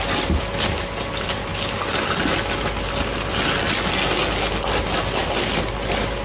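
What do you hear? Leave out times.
Plastic bag of frozen diced green peppers rustling and crinkling as it is opened and handled, with small irregular clicks and knocks.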